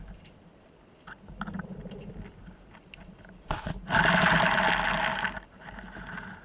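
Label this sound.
speargun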